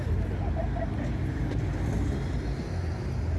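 Car engine running close by, a steady low rumble with no bangs or sharp revs.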